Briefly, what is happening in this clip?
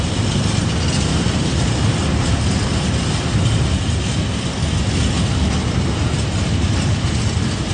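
Long freight train of high-sided open wagons rolling past close by: a steady rumble of wheels on rail with faint clicking over the rail joints.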